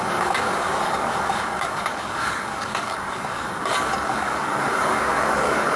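Steady background noise with a few light clicks as the drain plug of a VAZ classic's rear axle is turned out by hand; by the end the old oil begins to run out.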